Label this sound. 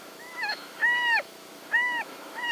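predator call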